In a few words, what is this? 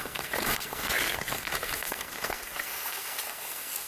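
paper wrapping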